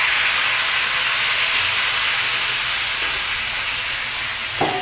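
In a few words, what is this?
sizzling food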